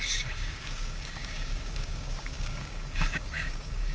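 Riding noise from a recumbent bicycle on a paved path: a steady low rumble of wind on the handlebar camera's microphone and tyres rolling, with small clicks and rattles and two short hisses, about a third of a second in and again after three seconds.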